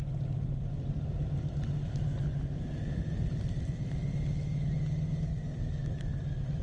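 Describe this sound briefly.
Rewaco trike's engine running steadily as the trike rides along, a constant low drone with a faint whine that slowly rises and falls.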